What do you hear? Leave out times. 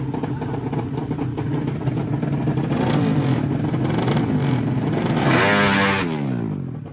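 Drag-racing motorcycle engines running and revving hard.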